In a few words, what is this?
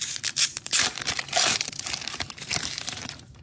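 card pack wrapper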